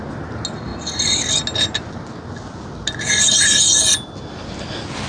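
Two bursts of rasping, scrubbing noise, each about a second long, the second one louder, as the disassembled motorcycle fork parts are rubbed clean.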